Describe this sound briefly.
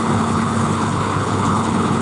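New Holland CR combine harvester running under load while cutting wheat: a steady engine drone with the rush of the header and threshing machinery.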